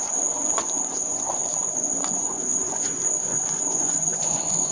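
Steady high-pitched chorus of night insects, a continuous trill that holds one pitch, with scattered light clicks and rustles over it.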